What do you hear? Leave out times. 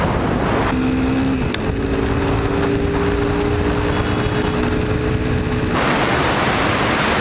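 Wind rushing over a helmet-mounted camera's microphone while riding a dirt bike down a gravel road.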